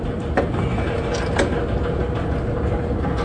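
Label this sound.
metal bracket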